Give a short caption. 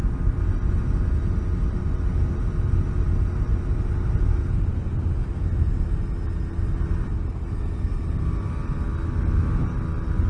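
Yamaha RD125LC YPVS two-stroke single-cylinder engine running at a fairly steady pitch while riding, over heavy low wind rumble.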